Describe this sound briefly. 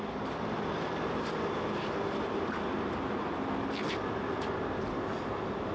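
A steady mechanical running noise with a low hum, like an engine or machine running nearby, with a few faint clicks.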